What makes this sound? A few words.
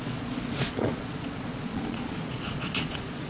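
file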